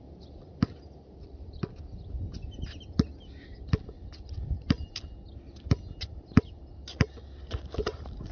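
Spalding basketball dribbled on an asphalt court: sharp bounces at about one to two a second, starting about half a second in and coming a little faster near the end.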